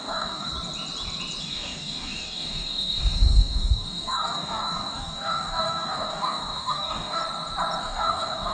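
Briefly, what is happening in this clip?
A pack of hunting hounds baying in the distance, several dogs calling over one another in long bouts with short pauses between.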